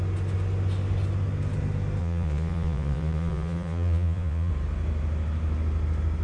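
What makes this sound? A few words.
bus engine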